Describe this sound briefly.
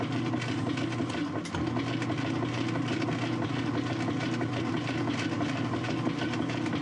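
Whirlpool direct-drive top-load washer agitating with an empty tub.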